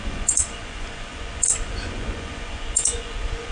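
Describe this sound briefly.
Computer mouse buttons clicking at an irregular pace, with a few dull low thumps among the clicks.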